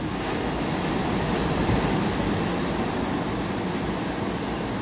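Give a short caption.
Surf from small waves breaking and washing up a sandy beach.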